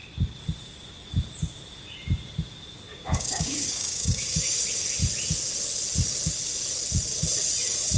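A heartbeat thumping in double beats about once a second. About three and a half seconds in, a western diamond-backed rattlesnake's rattle starts up as a steady high buzz under the beats.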